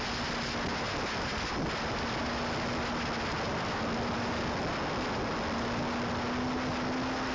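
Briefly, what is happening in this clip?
Snowmobile running at speed, heard from a camera mounted on the sled: a loud, dense rush of wind and engine noise with a steady high-pitched whine.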